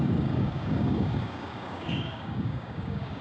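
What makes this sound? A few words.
road traffic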